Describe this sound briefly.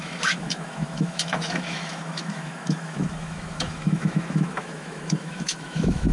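Red drum (redfish) drumming: a run of short, low, irregular thumps over a steady low hum, with a few sharp clicks.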